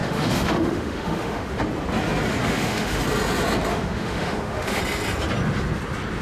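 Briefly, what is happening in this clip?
Freight cars rolling past close by: a steady rumble of steel wheels on rail.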